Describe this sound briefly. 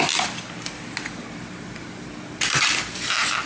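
Takeaway packaging being handled: a paper menu card and cardboard box rustling.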